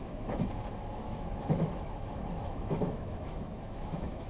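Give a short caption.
Nankai airport express electric train running between stations, heard from inside the car: a steady low rumble with irregular knocks from the wheels on the rails.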